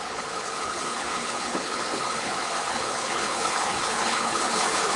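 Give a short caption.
Rebuilt Bulleid 'Battle of Britain' class Pacific 34053 'Sir Keith Park' approaching with its coaches on curving track. The rumble and rail noise grow steadily louder as it nears.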